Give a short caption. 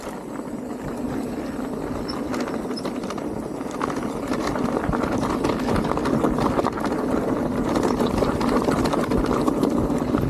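Electric mountain bike riding a dirt trail: tyres rolling and the bike rattling and knocking over roots and bumps, with many sharp knocks.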